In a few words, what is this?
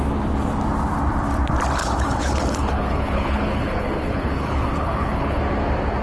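microphone rumble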